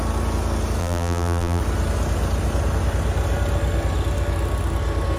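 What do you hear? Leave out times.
Small garden tractor engines running steadily, heard in several back-to-back clips.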